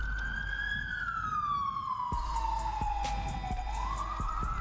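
Police siren on a slow wail: the pitch rises, falls slowly over about three seconds, then rises again near the end, over a low rumble.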